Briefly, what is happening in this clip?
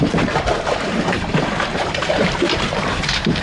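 Water splashing and sloshing as a hooked sheepshead thrashes at the surface beside a bridge pylon and is brought into a landing net, with irregular knocks and clatter from the small boat.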